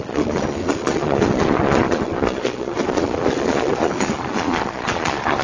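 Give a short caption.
Bangladeshi intercity passenger train running at speed, heard from an open coach window: a steady rumble of the wheels on the track with frequent irregular clicks and clatter from the rails.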